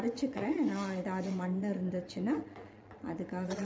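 A woman's voice talking.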